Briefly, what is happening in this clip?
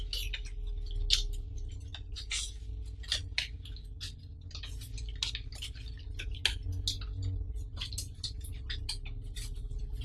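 Irregular small clicks and ticks over a low rumble and a faint steady hum.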